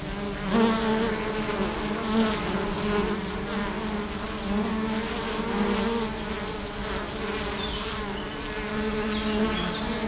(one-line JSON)
{"title": "Friedhof Columbiadamm, Berlin - bee hive", "date": "2019-06-20 14:00:00", "description": "(Sony PCM D50, DPA4060)", "latitude": "52.48", "longitude": "13.41", "altitude": "50", "timezone": "Europe/Berlin"}